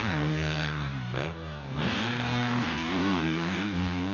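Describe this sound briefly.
250 cc KTM motocross bike's engine revving hard on the track. Its pitch rises and falls again and again as the rider opens and closes the throttle and shifts gears.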